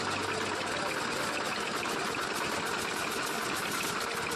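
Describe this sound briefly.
Sugarcane juice crushing machine running with a steady, rapid mechanical rattle.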